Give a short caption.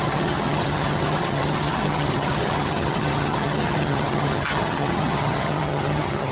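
Kitchen sounds: a steady hiss and hum with a few sharp knocks of cookware.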